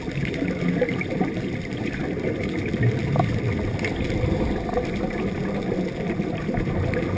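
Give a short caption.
Muffled underwater ambience picked up by a GoPro in its waterproof housing: a steady low rushing with scattered faint clicks and crackles.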